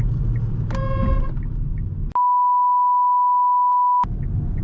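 A pure steady censor bleep lasts about two seconds and blanks out everything else, dropping in over low car-cabin road rumble with faint regular ticking. About a second in, a short pitched beep with overtones sounds over the rumble.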